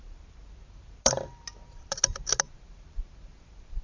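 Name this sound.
air rifle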